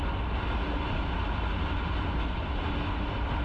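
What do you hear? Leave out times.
Motorcycle engine running at a steady cruise, with a constant low rumble of wind on the microphone.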